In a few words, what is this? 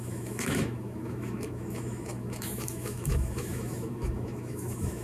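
room tone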